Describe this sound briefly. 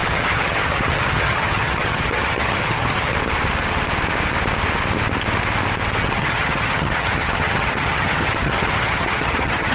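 Steady rain falling on tree leaves and bare ground.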